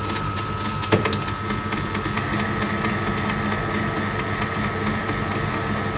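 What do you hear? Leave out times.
Small metal lathe running steadily with the lead screw engaged, screw-cutting a 3/8" UNC thread at 16 TPI in a steel rod: a steady motor whine over the running gear train.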